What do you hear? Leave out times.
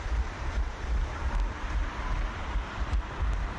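Wind rushing over a head-mounted action camera's microphone as its wearer runs.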